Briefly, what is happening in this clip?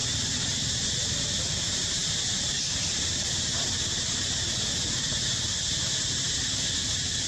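A steady, high-pitched insect chorus drones on without a break.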